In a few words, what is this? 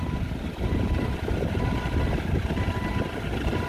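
forklift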